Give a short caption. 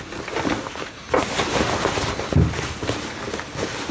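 Rustling and shuffling of uniform fabric being moved around on a sewing machine.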